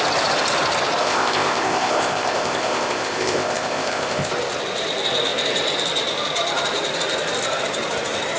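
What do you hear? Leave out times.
16mm-scale narrow-gauge model trains running on a garden-railway layout, heard against a steady background din in a busy exhibition hall.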